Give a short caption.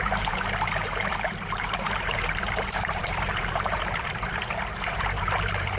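Steady hiss with a few dull knocks from hands and a screwdriver working inside an opened laptop while its processor heatsink is unscrewed and lifted out.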